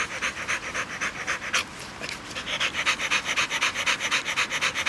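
Dog panting fast and hard, about six breaths a second, with a short pause about one and a half seconds in before the panting resumes: she is worn out from digging.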